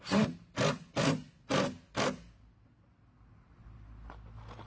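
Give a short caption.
Cordless power drill driving screws into cedar fence boards, run in short trigger bursts, mostly in quick groups of four or five pulses with pauses between groups.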